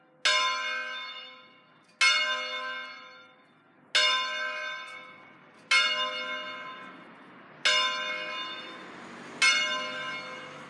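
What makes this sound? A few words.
church bell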